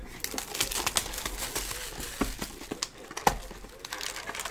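Plastic shrink-wrap being torn and crinkled off a sealed trading-card box and the box lid pulled open: a dense, uneven run of crackles with one sharper snap about three and a half seconds in.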